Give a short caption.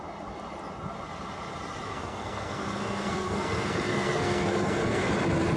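Siemens Nexas electric train coming in along the platform.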